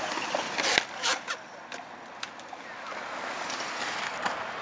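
Skateboard wheels rolling on concrete, with a few sharp clacks of the board about a second in.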